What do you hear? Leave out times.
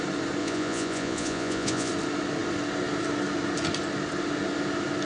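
Steady mechanical hum made of one strong low tone and several higher ones.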